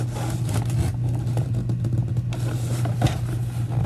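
Hands working at a plastic toy in its cardboard box: light scratching, rustling and small clicks, with a sharper click about three seconds in, over a steady low hum.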